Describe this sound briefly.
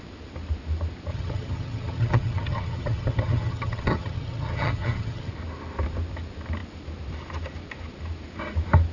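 Hands working a small notebook on a desk: irregular rubbing, brushing and soft low bumps against the tabletop.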